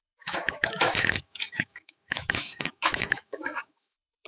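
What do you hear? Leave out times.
Wire-mesh rabbit cages rattling and clattering in short bursts of knocks and scrapes as rabbits are handled and put into them.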